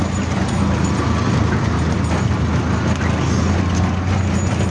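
Auto-rickshaw engine running steadily under way, a low drone heard from inside the open cab, mixed with the dense rattle and road noise of driving over a rough dirt track.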